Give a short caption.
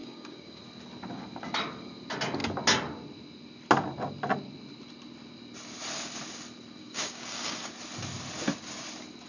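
Sharp knocks and bangs against a metal dumpster, with stretches of plastic trash bags rustling as a reacher-grabber pokes through them. A faint steady high whine runs underneath.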